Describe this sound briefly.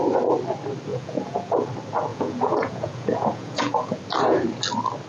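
A person chewing a mouthful of rice and chicken curry.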